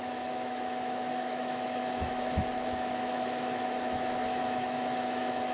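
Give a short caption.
Pelonis disc furnace space heater's blower fan running steadily with a constant hum, on the fan setting while its disc heating elements cool off.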